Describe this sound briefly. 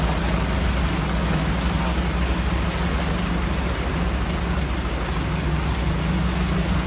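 Heavy vehicle's engine running steadily as it wades through floodwater, with a continuous rush and splash of water around the wheels.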